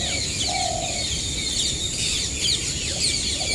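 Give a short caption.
Outdoor birdsong ambience: many small birds chirping.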